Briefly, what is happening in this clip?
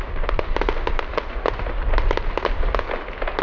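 Aerial fireworks display: a continuous dense crackle of many small pops from crackling and glitter shells, over deep booms of bursting shells.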